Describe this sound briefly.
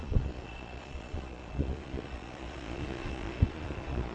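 Jet airliner engine noise from across the airfield: a steady hum with a faint high whine, growing slightly louder. Irregular low thumps of wind buffet the microphone.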